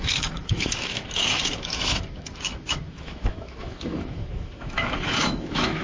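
Irregular metallic clicking and rattling of harness and zip-line gear, with a few sharp knocks.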